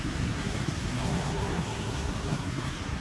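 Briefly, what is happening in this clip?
Large Atlantic waves breaking and washing up a sandy beach, a steady surf rush mixed with heavy wind rumble on the microphone.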